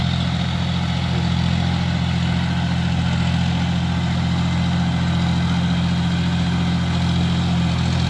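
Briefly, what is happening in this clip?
John Deere 5050D tractor's three-cylinder diesel engine running under load as it pulls an implement through a flooded paddy field.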